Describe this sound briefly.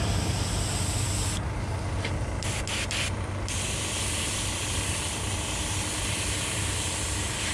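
Airbrush spraying paint with a steady hiss that stops briefly several times and starts again, over a constant low rumble.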